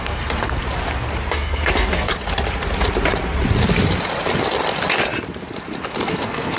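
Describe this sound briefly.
Riding a bicycle, with wind rushing over the microphone and the bike rattling, and sharp clicks and knocks scattered through.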